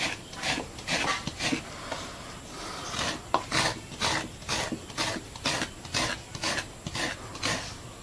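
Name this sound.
coconut grater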